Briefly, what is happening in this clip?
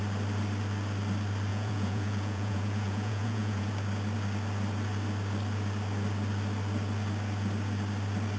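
Maytag Atlantis top-load washing machine agitating a full tub of clothes and water: a steady hum from the motor and drive, with water and clothes churning.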